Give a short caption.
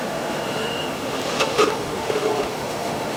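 A drink being gulped quietly from a plastic shaker cup: a few faint swallows and soft knocks against low background hiss.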